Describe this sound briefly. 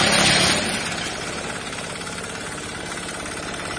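Small single-cylinder diesel engine running a mobile hollow concrete block making machine, with the machine's vibration underneath.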